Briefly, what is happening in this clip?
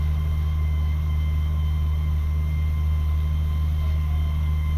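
Fire engine running steadily while pumping water to the hose streams: a constant low rumble with a thin, steady whine above it.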